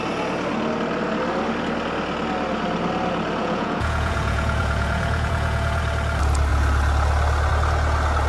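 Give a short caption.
Compact tractor engine running steadily with a low hum while moving round hay bales.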